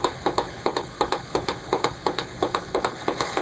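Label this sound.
push button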